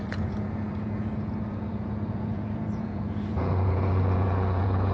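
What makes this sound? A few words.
ambient hum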